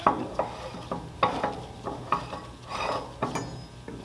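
Metal top cap of a BS-style wellhead stuffing box being unscrewed by hand on the polish rod: scattered light metal clicks and scrapes from the threads and loose parts, with one ringing clink about three and a half seconds in.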